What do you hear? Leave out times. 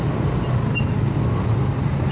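Motorcycle engine running at low speed in slow city traffic.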